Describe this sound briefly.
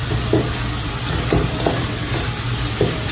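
Wooden spatula stirring chopped onions and seasonings frying in oil in an aluminium pot: a steady sizzle with irregular scrapes against the pot.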